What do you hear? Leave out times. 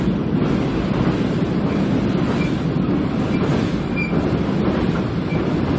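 Seoul Line 1 electric train (Mitsubishi GTO-VVVF stock) running at speed across a steel truss bridge, heard from inside the car: a steady, dense rumble of wheels on the rails.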